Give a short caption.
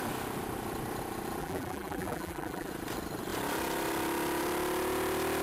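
Small 48 cc four-stroke semi-automatic mini chopper engine, heard from the rider's seat while riding. Its pitch climbs steadily under throttle.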